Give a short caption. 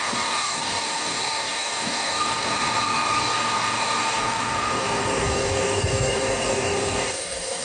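Metal lathe running while a carbide insert turns an aluminium part, a steady machine whine with the cutting noise, heard in several short clips that cut in and out abruptly.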